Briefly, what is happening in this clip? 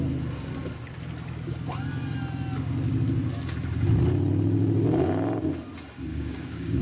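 Off-road 4x4's engine revving hard, its pitch rising and falling again and again as the driver works the throttle.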